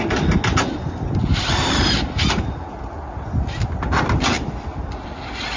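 Cordless drill drilling holes through a polycarbonate greenhouse sheet into the pre-drilled frame, in two short runs about one and a half seconds in and near the end, its whine shifting in pitch. Clicks and knocks from the sheet being handled come between the runs.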